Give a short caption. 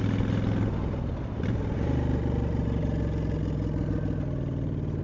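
2008 Honda Shadow 750 Aero's V-twin engine running under way as the motorcycle is ridden.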